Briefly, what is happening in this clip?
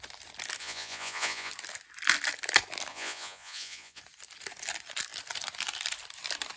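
Trading-card pack wrapper being torn open and crinkled by hand.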